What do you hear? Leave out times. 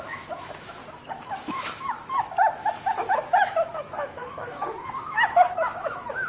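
Four-week-old Border Collie puppy whimpering.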